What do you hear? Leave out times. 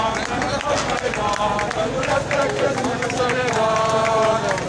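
Marching street crowd: many voices shouting and chanting over one another, with footsteps and scattered sharp taps throughout.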